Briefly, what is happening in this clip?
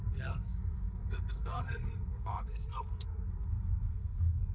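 Steady low rumble of road and engine noise heard from inside the cabin of a car being driven, with quiet talk in between.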